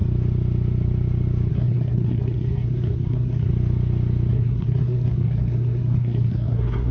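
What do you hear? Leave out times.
2002 Saab 9-3 engine idling steadily, heard from underneath at the exhaust, running solid and quiet: the patch on the rusted-through center exhaust pipe is holding, with no exhaust heard escaping.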